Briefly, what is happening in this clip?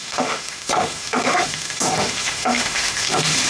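Green chillies and urad dal sizzling in hot ghee in a non-stick kadai.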